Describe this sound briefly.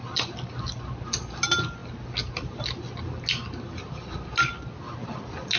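Close-up chewing of cooked octopus.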